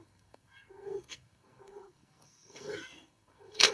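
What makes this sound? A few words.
cat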